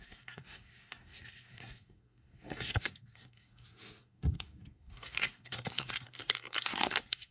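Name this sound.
booster pack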